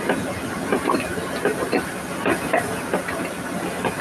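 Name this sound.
chewing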